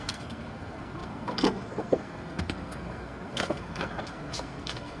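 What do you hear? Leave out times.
Irregular light clicks and knocks, about a dozen, over a steady background hiss.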